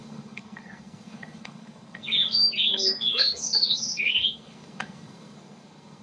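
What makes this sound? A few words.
bird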